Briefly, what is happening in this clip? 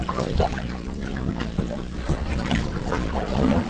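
Wind buffeting the microphone and water lapping against the hull of a boat drifting at sea, with scattered small knocks and clicks.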